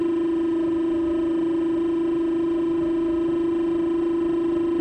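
RC excavator's motor whining steadily at one unchanging pitch.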